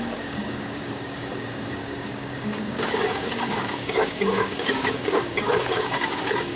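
Thick onion-and-spice masala sizzling in an aluminium pressure cooker. About three seconds in, a metal spoon starts stirring it, with irregular scrapes and clicks against the pot.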